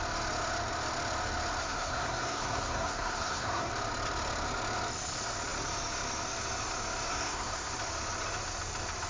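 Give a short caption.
Electric belt sander running steadily while a steel clipper blade is ground on its abrasive belt.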